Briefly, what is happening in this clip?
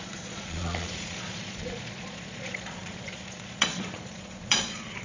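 Gravy sizzling and bubbling in a steel kadai on a gas stove as water is poured in and a steel ladle stirs it. A few sharp clinks of the ladle against the pan come through.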